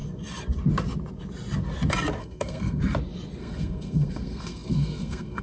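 Clear plastic catch bin of a coffee grinder being handled, with ground coffee brushed out of the chute into it: scattered light plastic clicks, taps and rubbing.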